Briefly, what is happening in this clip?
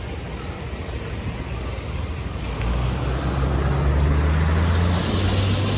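A motor vehicle drives close by over a steady street roar.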